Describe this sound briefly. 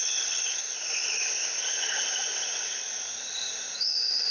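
One long hissed "sss" made on a slow out-breath: the lung healing sound of the Six Healing Sounds (Liu Zi Jue) qigong set.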